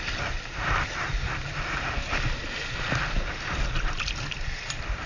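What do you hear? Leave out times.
Flood-swollen river rapids rushing and splashing around an inflatable kayak, with water and wind buffeting the microphone in an uneven, gusting rumble.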